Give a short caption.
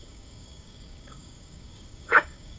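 A faint, steady chorus of insects trilling at several pitches.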